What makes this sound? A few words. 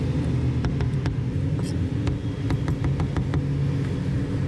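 cleaver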